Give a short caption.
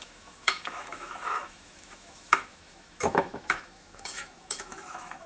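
A metal ladle stirring and scraping thick chickpea masala gravy in an aluminium pot, with irregular sharp clinks and knocks of the ladle against the pot.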